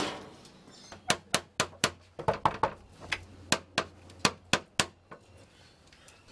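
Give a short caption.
A hand knocking hard and fast on a door.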